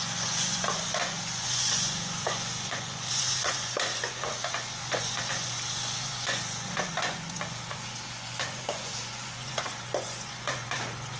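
Chicken pieces and ground spices sizzling in oil in a nonstick wok while a wooden spatula stirs them, with frequent irregular taps and scrapes of the spatula on the pan. A steady low hum runs underneath.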